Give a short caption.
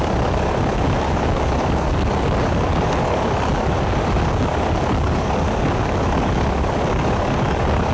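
1981 Great Lakes biplane's air-cooled four-cylinder piston engine and propeller running steadily and loudly at low power while the aircraft sits still on the ground, heard from the open cockpit.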